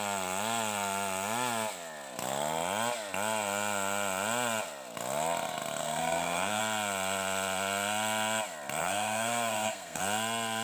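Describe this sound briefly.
STIHL two-stroke chainsaw ripping a coconut log lengthwise.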